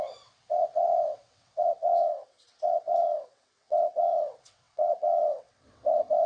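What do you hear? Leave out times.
Spotted dove cooing.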